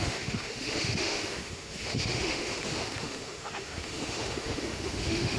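Small waves washing onto a sandy shore, rising and falling a few times, with wind rumbling on the microphone.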